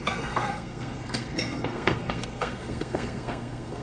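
Spoons and forks lightly clinking against ceramic soup bowls at a table, a scattered handful of short taps.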